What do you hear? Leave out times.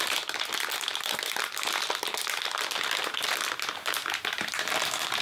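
Hands squeezing and crinkling a plastic-wrapped packet of crepe paper.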